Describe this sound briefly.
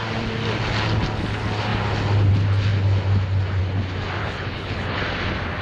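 Bombardier DHC-8-402 Q400 turboprop airliner on its takeoff roll, its two Pratt & Whitney PW150A engines at takeoff power.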